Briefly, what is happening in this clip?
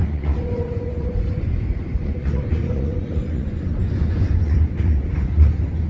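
A freight train rolling past, its wheels rumbling steadily on the rails.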